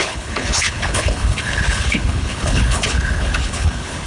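Wheels of a loaded dolly rolling over a concrete sidewalk under a heavy wooden staircase: a low rumble with scattered knocks and footsteps.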